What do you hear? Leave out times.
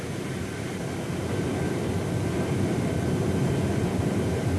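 Lockheed L-1011 TriStar jet airliner heard from the flight deck on the runway.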